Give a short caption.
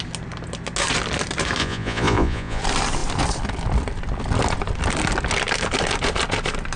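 A plastic bag of frozen peas crinkling as the peas are tipped into a pot of sauced pasta.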